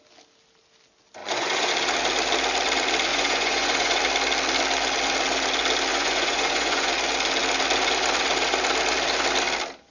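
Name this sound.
serger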